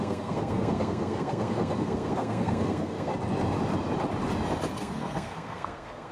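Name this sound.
train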